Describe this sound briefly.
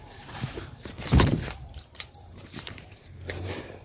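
Dry leaves and brush crackling and rustling in scattered bits.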